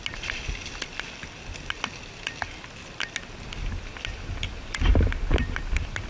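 Scattered sharp clicks and taps close to a helmet-mounted camera, with a cluster of muffled bumps about four and a half seconds in as the wearer moves and reaches for the hose.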